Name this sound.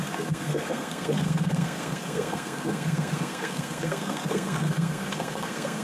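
water lapping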